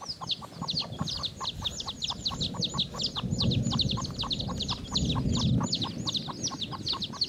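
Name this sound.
chicken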